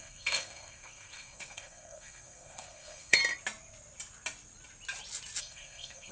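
Irregular sharp knocks and scrapes of a blade hacking and prying the fibrous husk off a fresh coconut, the sharpest hit about three seconds in. A steady high insect drone runs underneath.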